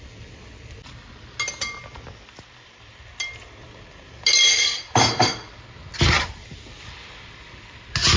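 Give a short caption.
Metal spatula scraping and clinking against a wok as it turns over stir-fried glutinous rice.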